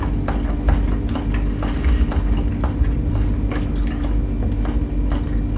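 Knife and fork clicking lightly against a plate while fish is cut and eaten, about two or three soft clicks a second, over a steady low hum.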